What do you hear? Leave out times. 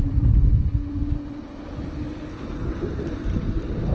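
Wind buffeting the microphone of a handlebar-mounted action camera on a bicycle coasting downhill, over a steady hiss of tyres on wet asphalt.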